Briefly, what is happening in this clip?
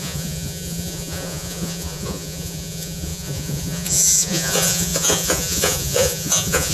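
Chopped garlic and ginger frying gently in ghee in a metal pot.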